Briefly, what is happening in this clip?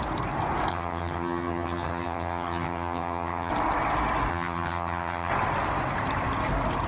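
Small pump-driven tabletop water fountain.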